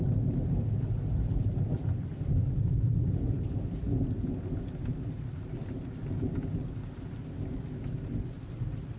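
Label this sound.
thunder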